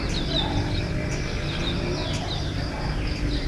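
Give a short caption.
Outdoor ambience: a steady, high pulsing insect trill under scattered bird chirps, over a low background rumble.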